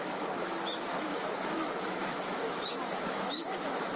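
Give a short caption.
Small birds chirping in quick short calls over a steady outdoor background.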